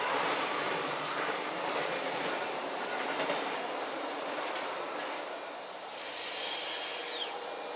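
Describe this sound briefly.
Freight train of empty flat wagons rolling past close by.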